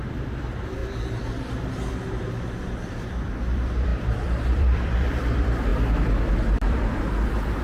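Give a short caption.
Street traffic.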